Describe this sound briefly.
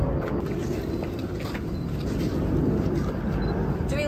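Indistinct voices talking and laughing over a steady low rumble, with a few faint clicks.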